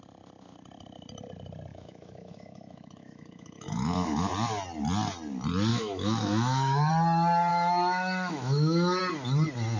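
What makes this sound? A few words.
chainsaw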